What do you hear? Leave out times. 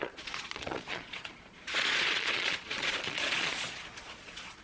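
Paper shopping bag rustling and small boxes knocking as they are set down on a table during unpacking.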